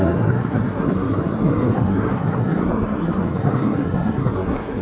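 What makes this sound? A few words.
wind noise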